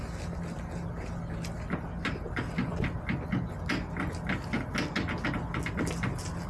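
Backyard hens pecking and scratching in the sandy litter close to the microphone: an uneven run of quick, sharp taps, several a second, starting about one and a half seconds in and easing off near the end, over a steady low hum.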